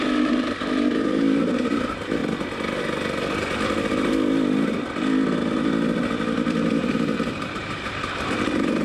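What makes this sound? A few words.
motorcycle engine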